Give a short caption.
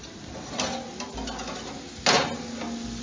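Freshly roasted pork cubes sizzling in a glass baking dish as it is pulled out of a small electric countertop oven.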